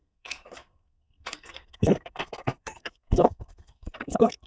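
Irregular light clicks, taps and knocks of a screwdriver and metal fasteners being handled on a homemade table saw's plywood top while it is fastened back in place.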